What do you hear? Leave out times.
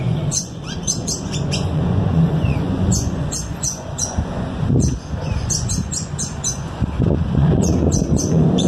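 Small songbirds chirping: quick clusters of short, high chirps with a few gliding whistled notes mixed in. A low rumble on the microphone comes and goes underneath.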